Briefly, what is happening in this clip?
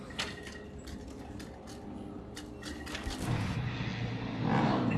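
Motorcycle racing pit-lane ambience.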